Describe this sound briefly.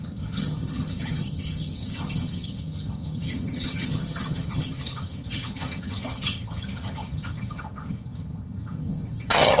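Dishes being washed by hand at a sink: water running, with small clinks and knocks of plates and cutlery.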